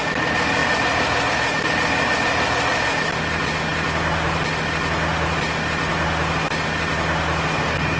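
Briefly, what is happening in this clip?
Ready-mix concrete truck's diesel engine idling steadily at close range.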